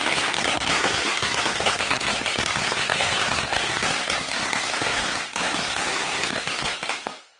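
Firecrackers going off on the ground in a dense, rapid crackle of small pops, which stops about seven seconds in. A single sharp crack follows near the end.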